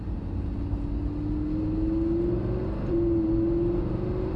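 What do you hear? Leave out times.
Lamborghini Huracan LP610-4's V10 engine and road rumble heard from inside the cabin while driving.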